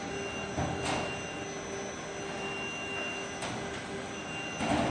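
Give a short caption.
Checker plate embossing machine running with a steady mechanical hum and a high tone that pulses on and off.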